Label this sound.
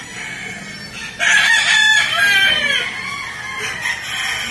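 rooster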